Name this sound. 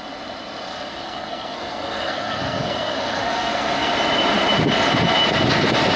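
freight train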